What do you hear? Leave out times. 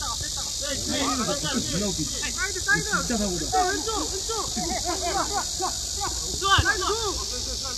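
Cicadas buzzing steadily in the trees.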